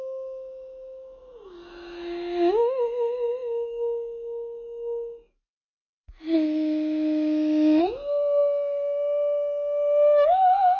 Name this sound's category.
Sound effects > Human sounds and actions